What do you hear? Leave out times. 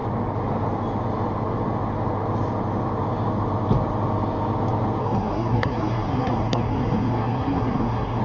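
Steady mechanical hum with a few light clicks and taps now and then.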